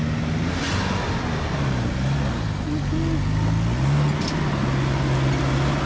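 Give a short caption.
Nissan GU Patrol 4WD engine labouring up a steep rocky hill climb, its revs rising and falling repeatedly under heavy load, over a steady noise of tyres crunching and scrabbling on loose rock.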